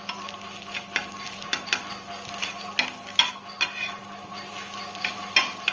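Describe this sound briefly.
A spatula scraping and tapping quickly on a dosa griddle as egg is scrambled, with many sharp clicks.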